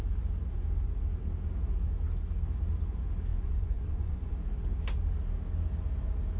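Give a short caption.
Twin MerCruiser 7.4-litre V8 inboard engines running steadily underway, a deep even rumble heard at the helm.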